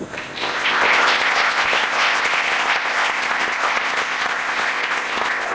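Audience applauding, starting about half a second in and holding steady.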